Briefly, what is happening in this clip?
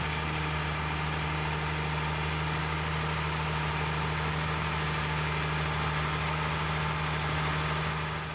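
Heavy diesel engines of farm machinery, a Case IH tractor with a silage wagon and a wheel loader, running steadily on a maize silage clamp.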